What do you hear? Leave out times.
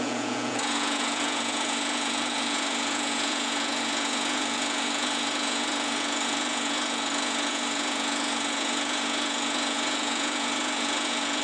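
Small bench milling machine (mill-drill) running steadily at about 1400 rpm, its rotating milling cutter taking a conventional-milling cut across an aluminium part: a steady motor-and-gear hum.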